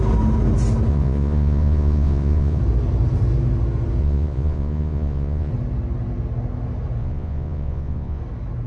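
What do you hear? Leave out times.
A train going away.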